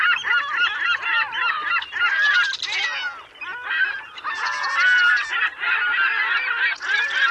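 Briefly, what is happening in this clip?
A flock of birds calling.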